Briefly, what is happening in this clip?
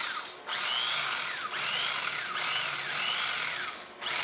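Corded electric carving knife running as it cuts through a foam case insert.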